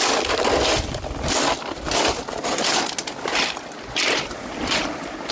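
Footsteps crunching on a beach of loose rounded pebbles at a steady walking pace, about three steps every two seconds.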